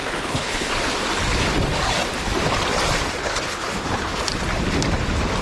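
Strong wind buffeting the microphone in a heavy low rumble, over the steady rush of river water through a shallow rapid as a kayak runs it.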